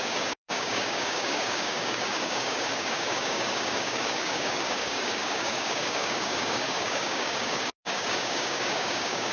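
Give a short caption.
Waterfall: a steady, even rush of falling water.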